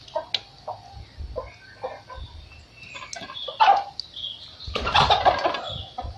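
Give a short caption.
A rooster crowing several times.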